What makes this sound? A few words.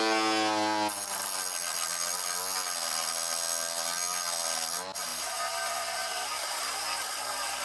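cut-off saw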